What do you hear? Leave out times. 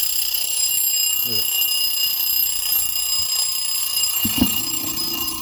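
Freshly overhauled Chinese wind-up twin-bell alarm clock (the pecking-chicken "tavuklu" model) going off.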